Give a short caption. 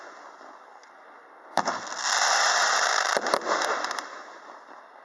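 The Branco, a 108-shot W-shape fireworks compound cake by Evolution Fireworks, firing volley after volley.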